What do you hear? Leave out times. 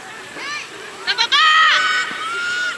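Excited high-pitched shouting and screaming: several drawn-out yells.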